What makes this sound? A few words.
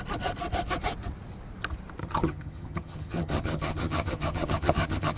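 hand saw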